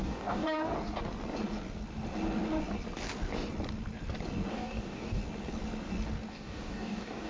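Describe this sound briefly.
Mountain bike riding over a dry dirt woodland trail: steady tyre rumble and rattle, with wind buffeting the microphone.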